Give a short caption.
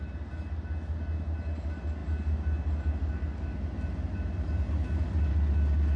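Canadian Pacific GE ES44AC diesel locomotive leading a freight train: its engine rumble builds steadily as it approaches.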